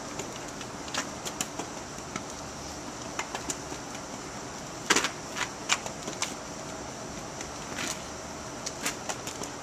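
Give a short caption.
Irregular short scuffs and taps of a dancer's shoes on a paved sidewalk over a steady outdoor hiss.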